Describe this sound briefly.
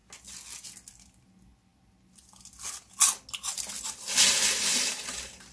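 Crinkling plastic and crunchy croutons being handled.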